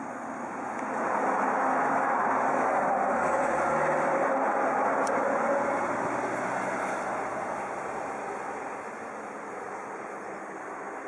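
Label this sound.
vehicle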